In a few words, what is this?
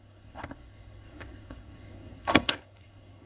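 electric screwdriver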